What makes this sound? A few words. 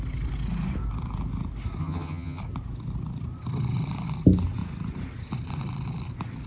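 cat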